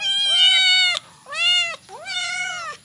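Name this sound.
cat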